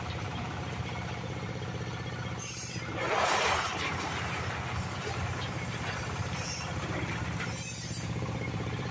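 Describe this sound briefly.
Engine-driven oil palm loose-fruit threshing machine running steadily, its small engine humming under the rattle of palm fruitlets tumbling through the grate and out of the chute.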